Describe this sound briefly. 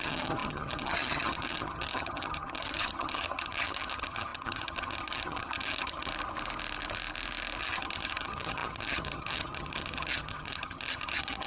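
Bicycle rolling over a loose gravel path: steady tyre noise on the stones with frequent rattling clicks and knocks from the jolting bike and mounted camera, over a low wind rumble on the microphone.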